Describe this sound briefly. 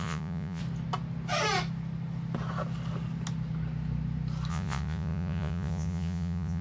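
Hands working wet paydirt in a plastic gold pan over a tub of water: faint scrapes and clicks of gravel against the pan, over a steady low hum.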